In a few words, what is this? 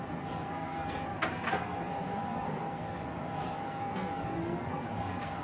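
room tone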